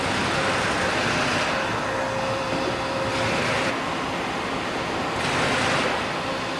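CNC machining center milling a clamped metal mold block: the spindle and cutter run with a steady hissing cutting noise that swells and eases about four times, over a faint steady whine.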